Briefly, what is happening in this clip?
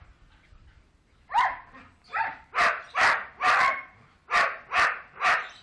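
Pitbull puppy barking.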